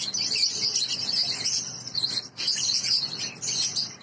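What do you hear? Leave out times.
Masked lovebirds chattering with fast, shrill chirps.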